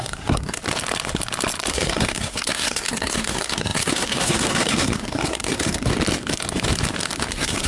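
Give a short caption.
Close-miked crinkling and crumpling of a foil pouch squeezed in the hands.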